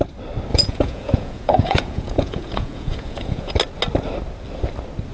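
Paintball markers firing single shots: sharp pops at irregular intervals, the loudest around one and a half and three and a half seconds in.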